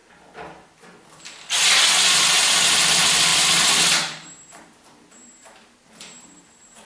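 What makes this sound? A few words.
drill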